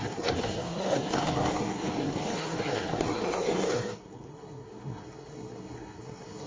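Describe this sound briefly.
Scale RC crawler truck driving: its electric motor and gear train whine with a wavering pitch over rough noise and scattered clicks.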